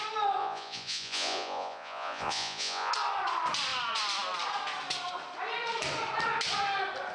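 Kendo sparring: many voices shouting kiai at once, overlapping and drawn out, over repeated sharp cracks of bamboo shinai striking each other and the armour, with the thud of stamping feet on the wooden floor.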